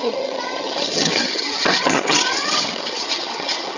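Handling and rustling noise with a sharp knock about two seconds in, under faint children's voices.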